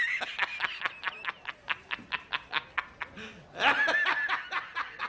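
A man laughing heartily in quick, even 'ha-ha' pulses, about six a second. A high, wheezing note opens the laugh and rises again about three and a half seconds in.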